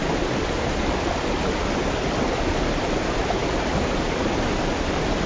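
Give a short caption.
Waterfall and stream water rushing steadily, an even hiss with no single sounds standing out.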